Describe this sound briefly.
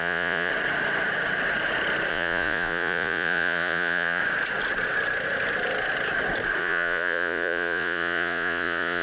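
Go-kart engine running close to the microphone as the kart laps the track, its pitch rising and falling as the throttle is worked through the corners.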